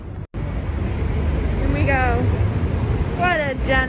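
City street noise: a steady low rumble of traffic and wind on a handheld phone microphone. It cuts out briefly about half a second in, and a short wordless voice sound comes twice, about two seconds in and again near the end.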